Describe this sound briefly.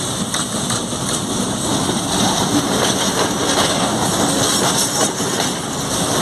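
Diesel locomotive and passenger coaches rolling slowly into a station platform, the engine running and the wheels clicking over the rail joints.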